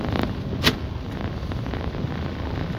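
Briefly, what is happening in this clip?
Steady noise of a car driving slowly over a wet, puddled street, heard from inside the car.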